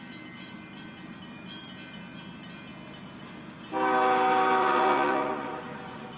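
Air horn of CN 2231, a GE ES44DC diesel locomotive on an approaching train, sounding one loud chord blast of about two seconds, starting about four seconds in and fading away. Under it runs the train's steady low rumble.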